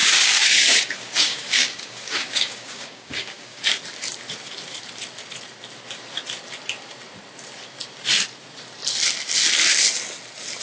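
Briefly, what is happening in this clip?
Irregular bursts of rustling and crinkling from plastic and cloth being handled as clothing is put on a body.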